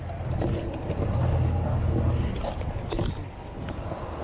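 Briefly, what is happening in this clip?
Pro scooter wheels rolling over concrete, a steady rumble with a few sharp clacks as the wheels and deck hit cracks and joints.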